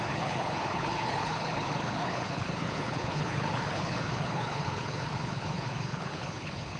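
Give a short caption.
Steady outdoor background noise with faint, thin high calls in the background.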